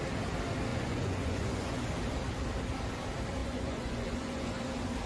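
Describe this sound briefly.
Bus engine running with road traffic noise; a steady low rumble that swells a few times.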